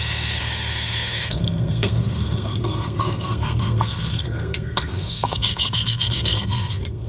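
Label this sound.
brake cleaner spray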